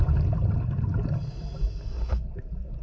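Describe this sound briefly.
Scuba diver breathing through a regulator underwater.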